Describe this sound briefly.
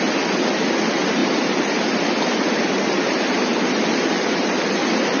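Fast-flowing river rapids rushing over rocks, a steady, even roar of white water.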